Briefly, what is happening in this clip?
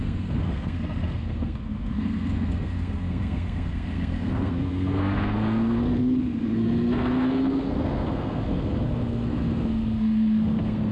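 Motorcycle engine running on the move, its pitch rising and falling as the bike speeds up and changes gear, under steady wind rush on the microphone.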